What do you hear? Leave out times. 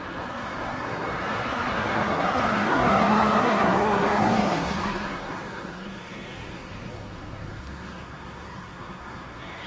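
A road vehicle driving past.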